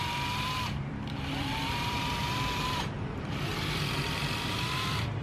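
Makita cordless driver run free by its trigger in short bursts. Each time the motor spins up in a rising whine, runs about a second and a half, then stops short on its electric brake, with a fresh pull starting near the end.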